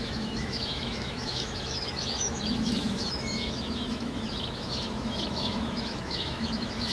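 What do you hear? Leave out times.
Small songbirds chirping continuously in the surrounding trees, a dense run of short high notes.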